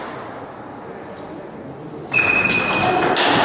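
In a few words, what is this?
table tennis ball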